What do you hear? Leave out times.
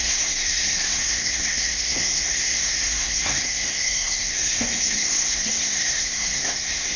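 Water running steadily from taps into a concrete trough as hands are washed under them.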